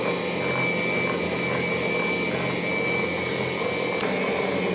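Electric stand mixer running, beating quark cheesecake filling in its glass bowl: a steady motor whine with a soft rhythmic pulse about twice a second. About four seconds in there is a sharp click and the high whine cuts out.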